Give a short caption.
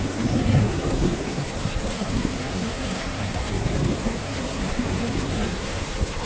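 Steady rain falling on a wet surface, an even hiss.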